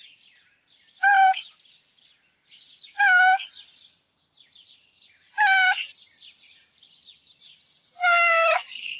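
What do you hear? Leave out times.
A Russian blue cat meowing gently and sweetly.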